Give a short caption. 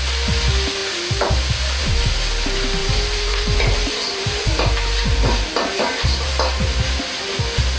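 Minced meat sizzling in a hot wok, steadily stir-fried with a metal wok ladle that scrapes and knocks against the pan again and again.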